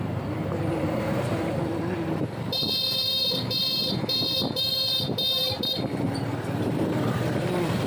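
Vehicle horn honked in five short beeps, about two a second, over steady street traffic noise. A thin high steady tone comes in near the end.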